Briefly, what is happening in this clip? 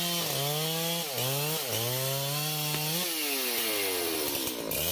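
Husqvarna 3120 XP two-stroke chainsaw cutting into a thick hardwood trunk.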